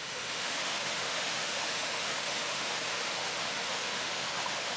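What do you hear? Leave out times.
Water gushing steadily from a pump's outlet pipe into a pond as the pond is refilled, with a faint steady hum underneath.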